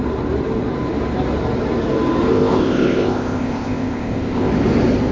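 WAP-7 electric locomotive passing close along the platform, its wheels rumbling over the rails. The rumble swells twice, about three and five seconds in, as it goes by.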